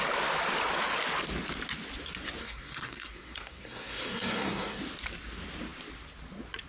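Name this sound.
campfire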